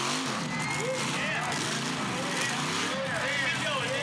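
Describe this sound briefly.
A mega mud truck's engine revving hard again and again, its pitch rising and falling in quick sweeps.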